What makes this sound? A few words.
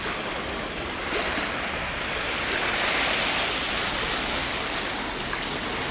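waves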